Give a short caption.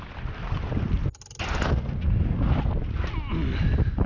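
Strong wind buffeting the camera microphone aboard a small sailboat, a steady low rumble.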